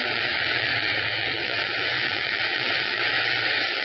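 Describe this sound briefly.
CB radio receiver on 27.025 MHz giving a steady hiss of static through its speaker, with a low steady hum under it.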